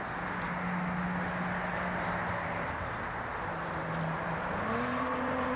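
Steady hum of a motor vehicle engine, stepping up in pitch and growing slightly louder about four and a half seconds in.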